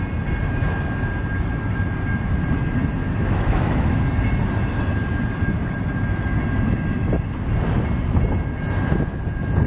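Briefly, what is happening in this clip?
Autorack freight cars rolling slowly past: a steady low rumble of steel wheels on rail, with scattered knocks from the wheels and couplers and a faint steady high-pitched tone throughout.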